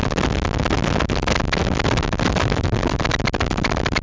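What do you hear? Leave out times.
Steady wind buffeting on the microphone of a camera mounted on a touring motorcycle at highway speed, with the bike's engine and road noise under it.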